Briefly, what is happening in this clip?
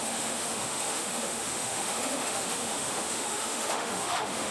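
Wood-processing machinery running steadily: a loud mechanical clatter and rumble with a steady hum and scattered knocks of timber.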